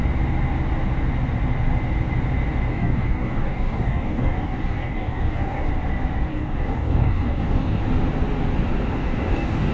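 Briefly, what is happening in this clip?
Onboard sound of an ET122 diesel railcar's Komatsu SA6D140HE-2 turbo diesel and DW21 transmission.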